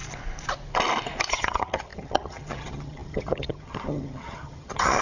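Close-up mouth sounds of sipping milk through a straw from a small carton: wet sucking and slurping with small clicks, and louder hissy draws about a second in and near the end.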